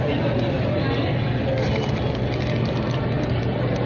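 Restaurant background sound: indistinct chatter of other diners over a steady low hum, with a few light clicks or rustles about halfway through.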